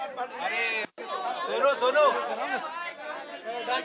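Chatter of many people talking at once, voices overlapping, with the sound cutting out completely for an instant about a second in.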